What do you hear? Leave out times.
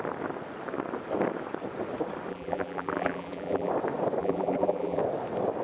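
Wind buffeting the microphone of a camera carried on a moving bicycle, with scattered small clicks and rattles from the ride.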